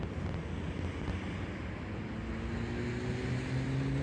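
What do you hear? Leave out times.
HŽ series 6112 Končar electric multiple unit approaching, its traction motors giving a whine of several tones that rise slowly in pitch over a steady rush of rolling and wind noise.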